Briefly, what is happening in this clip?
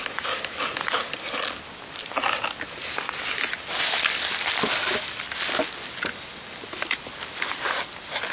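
Hand brace turning an auger bit into a peeled wooden stick: the crackling and scraping of the bit cutting wood, in bouts of quick strokes with short pauses.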